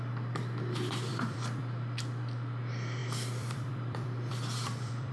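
Soft rustles and small ticks of glossy photo-book pages being turned by hand, faint and scattered, with the sharpest tick about a second in. A steady low hum runs underneath.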